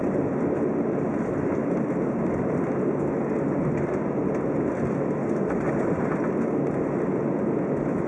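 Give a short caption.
Steady cabin noise of an Airbus A320 taxiing: idling engines and the rumble of the wheels rolling over the taxiway, heard from inside the cabin.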